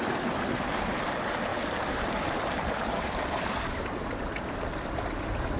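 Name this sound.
water flow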